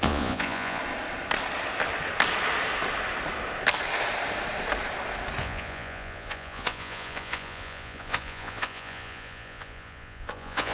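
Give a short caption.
Ice hockey skate blades scraping and carving on the ice in repeated swishing strides, with many sharp clacks of stick and pucks throughout.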